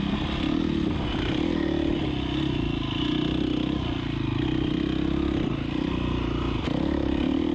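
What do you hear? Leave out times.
2013 KTM 250 XC-F's 250 cc four-stroke single-cylinder engine running hard under load, its revs rising and falling continually.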